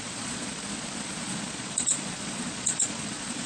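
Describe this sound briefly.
Computer mouse clicking.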